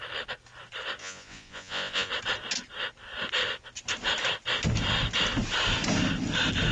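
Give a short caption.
A person panting with heavy, ragged breaths, mixed with rustling handling noise.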